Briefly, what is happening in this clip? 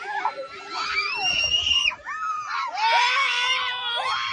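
Riders screaming on a swinging Columbus (pirate-ship) fairground ride: several high voices overlapping in long screams that rise and fall with the swings.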